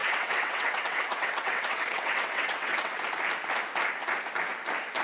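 Audience applauding: a crowd of people clapping steadily.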